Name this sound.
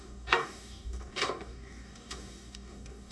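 hand tool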